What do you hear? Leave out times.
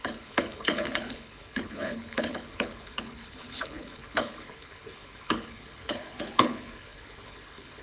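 Pakoras deep-frying in hot oil in a metal pan, a steady sizzle, with a metal slotted spoon scraping and knocking against the pan as they are turned.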